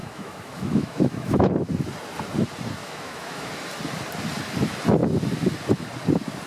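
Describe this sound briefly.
Wind buffeting the microphone in irregular gusts, heard as uneven low rumbles over a steady rush of wind.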